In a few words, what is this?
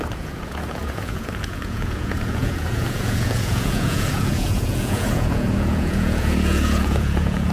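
motorcycle traffic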